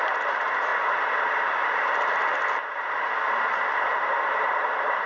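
Steady hiss of static from a Kenwood R-2000 communications receiver's speaker, with no station on the frequency. The hiss dips briefly about halfway through.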